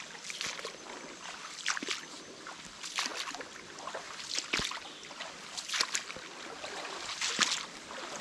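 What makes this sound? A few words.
wading footsteps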